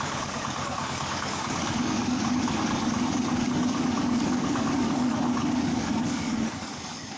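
Small diesel engine of a movable concrete hollow block machine running. About two seconds in it grows louder with a strong steady hum, then drops back near the end.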